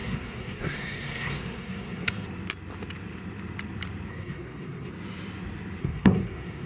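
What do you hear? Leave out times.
Handling noise at a pickup truck.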